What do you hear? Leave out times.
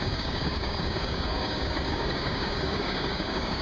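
A long CSX freight train of loaded tank cars rolling past at close range: the steady noise of steel wheels running over the rails, without a break.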